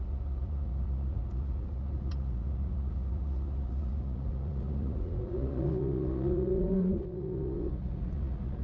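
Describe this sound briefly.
Mercedes-AMG A45's turbocharged four-cylinder engine heard from inside the cabin at track speed.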